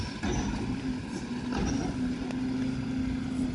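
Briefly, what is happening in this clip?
Side-loading garbage truck's automated arm lifting and emptying a wheelie bin: a steady engine and hydraulic whine with a few clanks of the bin against the arm and hopper.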